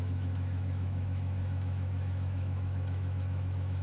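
Twin-turbo LS V8 engine running steadily at a constant speed, a deep even drone that holds its pitch without revving up or down.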